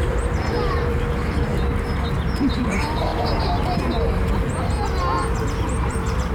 Ahrensfelde, Deutschland - playground near river Wuhle
playground ambience near river Wuhle, which is rather a narrow canal at this place, almost no flow. the place isn't very pleasant at all, and there are more grown-ups than kids.
(SD702, DPA4060)
Ahrensfelde, Germany